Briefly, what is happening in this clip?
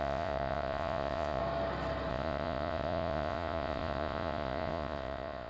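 Massey Ferguson 385 tractor's diesel engine working hard at full power, pulling a very heavily loaded sugarcane trolley, with a steady whine over the engine note.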